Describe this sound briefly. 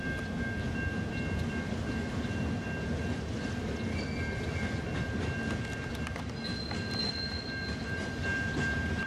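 Iron-ore hopper cars rolling past on the track: a steady rumble and clatter of wheels on rail. A constant high squeal runs throughout.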